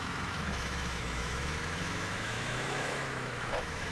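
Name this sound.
diesel engine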